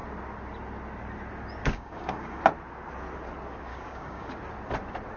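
Toyota Tundra pickup doors being opened and shut: sharp latch clacks about two seconds in, the second one the loudest, and another knock near the end, over a steady low rumble.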